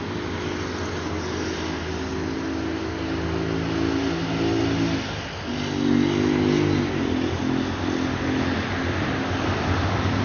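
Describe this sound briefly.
A motor vehicle's engine running nearby amid road traffic.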